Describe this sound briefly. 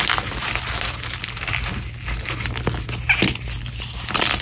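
Gym chalk crunching close to the microphone as it is bitten and chewed: irregular crisp cracks and crunches with crumbly grinding between them.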